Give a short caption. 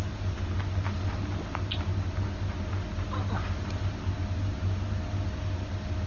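A steady low mechanical hum fills the room. A few short, sharp crunches come through it as a rabbit bites into a raw carrot.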